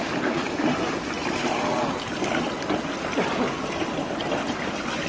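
Steady noise of water moving around a boat at sea, with faint distant voices of swimmers.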